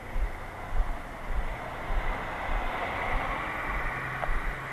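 Street traffic: a passing vehicle's tyre and engine noise swells through the middle and eases off, over dull low thumps at walking pace, with a steady low engine hum setting in near the end.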